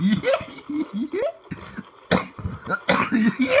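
A person laughing in short bursts, with a few sharp breathy outbursts in the second half.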